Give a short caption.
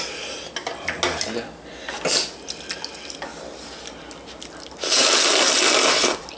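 Ramen eating sounds: utensils clicking against the dishes and the metal tray in scattered taps.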